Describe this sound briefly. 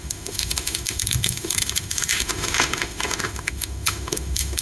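Fingers squeezing red slime full of clear plastic beads: crackles with a few sharp pops.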